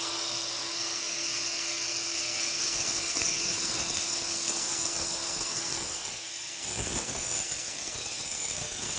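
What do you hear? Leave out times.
A 4-inch angle grinder with a continuous-rim diamond blade spins up to a steady high whine and cuts a shallow groove in a concrete floor, with a dense grinding hiss.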